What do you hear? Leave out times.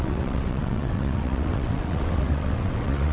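Road traffic running steadily past.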